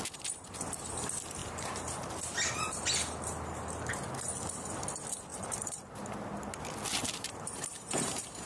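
A Welsh terrier's collar tags jingling and its claws clicking on stone steps and flagstones as it runs about at fetch. A brief rising squeak comes about two and a half seconds in.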